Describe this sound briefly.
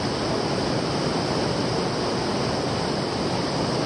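Steady rush of a fast-flowing jungle stream, an even noise of running water.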